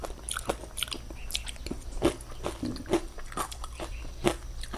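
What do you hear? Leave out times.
Close-up crunchy chewing of yogurt mixed with cereal grains and dried fruit, with many sharp clicks and scrapes of plastic spoons stirring in plastic yogurt cups.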